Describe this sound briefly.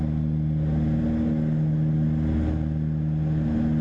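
Twin propeller engines of a Britten-Norman BN2 Islander heard from inside the cabin in cruise: a loud, steady drone with a slow, regular waxing and waning throb.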